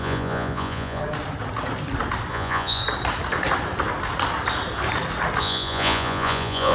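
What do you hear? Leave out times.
Table tennis balls clicking off rackets and tables in quick, irregular rallies, with hits from several tables at once. Some hits give a brief high ping.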